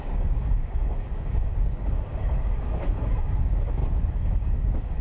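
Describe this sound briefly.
DEMU train running along the track, heard on board: a steady loud rumble with occasional wheel clicks over the rails.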